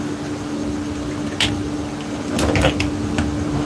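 Whiteboard marker tapping and squeaking against the board as letters are written: one sharp click about one and a half seconds in, then a quick cluster of clicks near the three-second mark and a few lighter ones after, over a faint steady hum.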